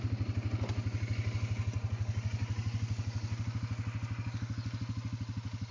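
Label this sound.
ATV engine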